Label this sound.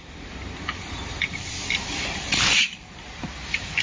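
spray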